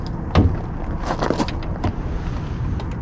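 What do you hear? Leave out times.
Impact wrench hammering at a stuck knuckle bolt in two bursts.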